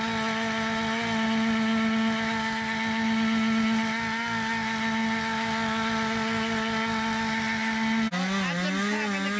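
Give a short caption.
Two-stroke petrol chainsaws cutting green branch wood.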